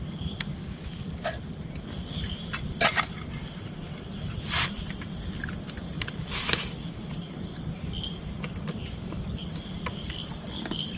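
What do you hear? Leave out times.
Steady high-pitched insect chorus, a constant trill that runs on unbroken.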